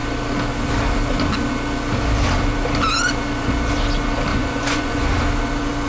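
Diesel railcar idling at a standstill, a steady low rumble with a constant hum, while the windscreen wiper squeaks across the wet glass in short chirps about every second and a half.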